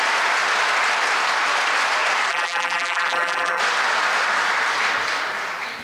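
Applause from a hall full of members of parliament, steady and dense, dying away near the end.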